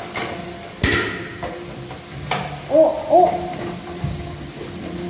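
A wooden spoon stirring ice-cream mix as it freezes with liquid nitrogen in a bowl, with a few knocks against the bowl, the sharpest about half a second in. Around three seconds in come two short hoot-like tones whose pitch rises and falls.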